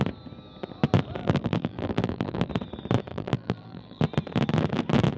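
Fireworks going off: a rapid, irregular run of sharp bangs and pops, several a second.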